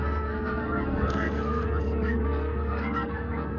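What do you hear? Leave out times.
A flock of geese honking continuously, many calls overlapping, over the steady low hum of the kayak's motor.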